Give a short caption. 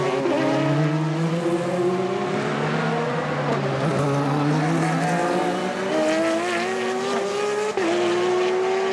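Endurance racing cars, GTE cars and Le Mans prototypes, accelerating out of a corner one after another. Their engines rise in pitch and drop back at each upshift, several cars heard at once throughout.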